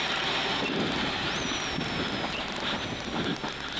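Rally car driving a gravel stage, heard faintly from inside the cabin: steady engine and tyre noise with a patter of gravel, and a faint high whine that rises about one and a half seconds in, then slowly falls.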